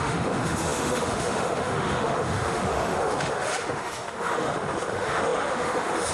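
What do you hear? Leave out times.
Skateboard wheels rolling on smooth concrete, heard close up: a loud, steady rolling rumble with a few sharp clacks.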